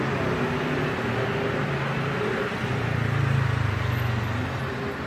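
Low engine rumble under a steady hiss, swelling about two and a half seconds in and easing off again before the end.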